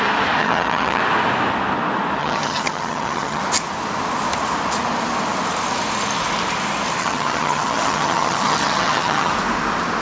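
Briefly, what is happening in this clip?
City road traffic.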